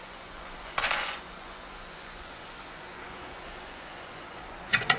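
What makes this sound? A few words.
metal tools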